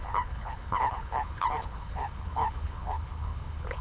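A chorus of common toads calling: short croaks, about three a second, overlapping from several toads, the loudest about one and a half seconds in. A steady low rumble lies under the calls.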